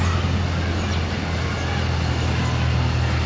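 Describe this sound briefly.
Steady low hum of a running vehicle engine.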